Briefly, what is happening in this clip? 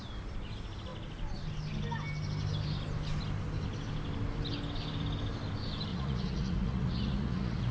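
Many birds chirping and twittering in a tree, with short buzzy trills, in an outdoor ambience recording.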